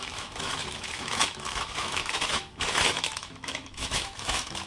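Plastic mailer packaging crinkling and crackling as hands tear it open and crumple it, with louder crunches about one and a half seconds in and again around three seconds in.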